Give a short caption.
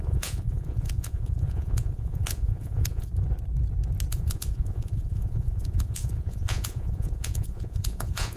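Wood fire crackling in a fireplace: irregular sharp pops and snaps, a few louder ones scattered through, over a steady low rumble of the burning.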